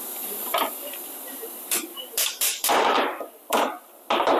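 A run of about seven sharp metallic knocks and clanks, some with a short rattle, as worn rear brake pads are worked out of a steel caliper bracket.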